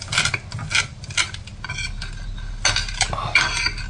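Table knife spreading cream cheese on toast: short scraping strokes, a cluster in the first second and a half, then more after a brief pause.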